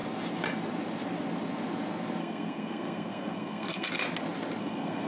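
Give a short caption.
Cut pieces of stained glass clinking as they are set down on the pattern and nudged against one another.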